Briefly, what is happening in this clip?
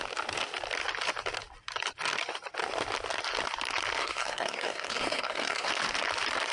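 Bubble wrap and a brown paper sleeve crinkling and rustling as a knife is wrapped back up and pushed into the paper, with a few sharp crackles.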